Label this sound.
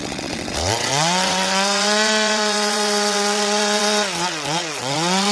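chainsaw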